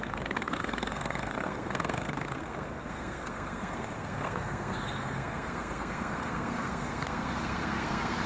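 A motor vehicle engine running steadily under road and wind noise, with a low engine hum coming up about halfway through.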